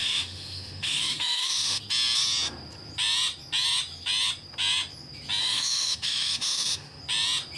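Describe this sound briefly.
Long-tailed shrike (pentet) calls from a recorded lure track: harsh, rapid chattering in short repeated bursts, with clearer whistled phrases in the later part.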